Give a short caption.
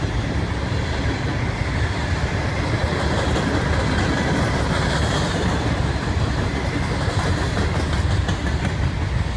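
A string of Herzog open-top freight cars rolling past close by: a steady rumble of steel wheels on rail, with clickety-clack as the trucks cross rail joints.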